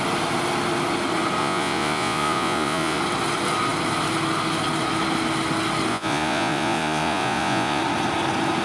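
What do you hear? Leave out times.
Claas Lexion 480 combine harvester working at full load while harvesting winter barley: engine and threshing machinery running steadily, with a constant whine over the rumble.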